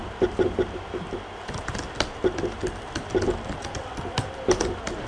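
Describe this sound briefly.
Typing on a laptop keyboard: irregular runs of key clicks, with a few louder keystrokes scattered through.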